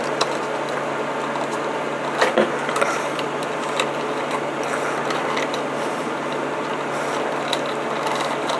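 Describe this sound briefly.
Small scattered clicks and plastic handling noises of fingers pressing thermostat wires into the push-in connector terminals of a Nest thermostat base.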